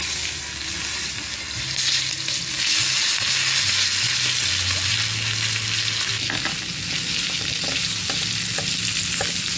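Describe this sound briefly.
Whole chicken sizzling steadily on a hot metal tray over a wood fire, the fat spitting and crackling as it roasts.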